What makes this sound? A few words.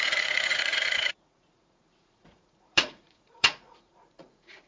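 grinder and hammer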